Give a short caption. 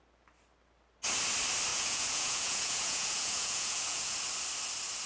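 Compressed gas rushing out at a paintball tank's fill connection from a large gas cylinder.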